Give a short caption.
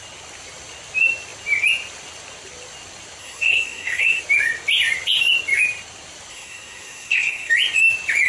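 Red-billed leiothrix (Pekin robin) singing.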